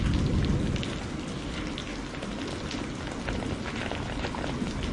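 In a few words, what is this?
thunderstorm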